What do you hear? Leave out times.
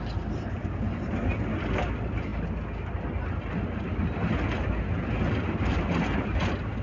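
Volvo coach running on the road, heard from the front of its cabin.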